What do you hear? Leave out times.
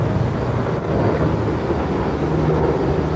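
Road traffic.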